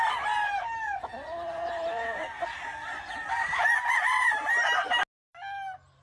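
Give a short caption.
Many gamefowl roosters crowing over one another, the calls breaking off abruptly several times.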